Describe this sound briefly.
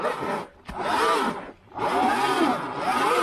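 Sur-Ron electric dirt bike being ridden.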